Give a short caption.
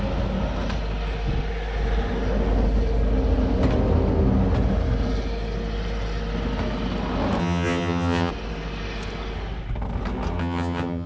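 Low, steady engine rumble with wind on the microphone.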